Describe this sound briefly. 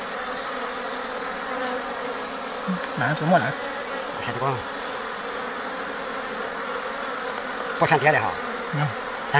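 Steady buzzing of a swarm of wild honeybees around their nest as its honeycomb is pulled out. A few short low sounds come now and then over the buzzing.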